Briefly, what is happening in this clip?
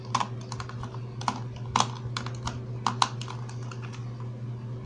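Light, irregular clicks and taps of a small precision screwdriver and its bits against the plastic shell of an A4Tech N-400 computer mouse as the screws on its underside are backed out, over a steady low hum.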